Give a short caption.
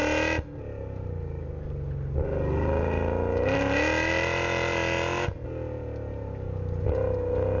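BMW E39 M5's V8 with Supersprint headers and X-pipe, high-flow race cats and Dinan mufflers, heard from a microphone in the trunk.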